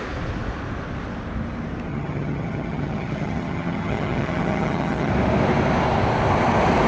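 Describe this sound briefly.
Boeing 777F freighter's twin GE90 turbofans going past.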